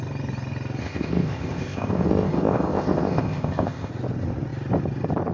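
Motorcycle engine running steadily while riding along. From about two seconds in, a louder, rougher noise with rattling joins the engine.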